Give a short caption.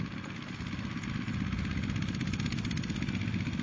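Single-cylinder diesel engine of a two-wheel power tiller running under load as it drags a trailer of rice sacks through sticky mud, with a rapid, even firing rhythm and some clatter.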